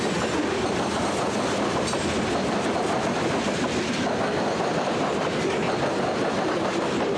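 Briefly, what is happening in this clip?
Covered grain hopper cars of a freight train rolling past at close range: a steady, loud noise of steel wheels running on the rails, with occasional sharp clicks.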